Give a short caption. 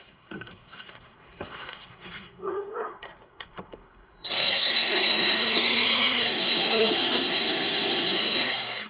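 DeWalt cordless drill/driver giving two short spins.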